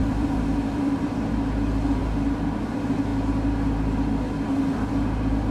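Small brass gas torch with a number zero tip burning steadily as it heats a steel rifle barrel journal to flow hard solder, along with a constant low hum.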